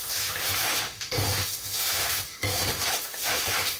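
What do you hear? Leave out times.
Hands kneading minced beef mixed with onion, parsley and breadcrumbs in a glass bowl.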